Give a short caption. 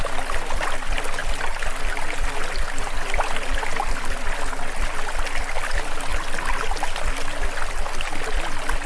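Steady hiss like a running stream, with a constant low hum beneath it and a fast, even pulse in its loudness.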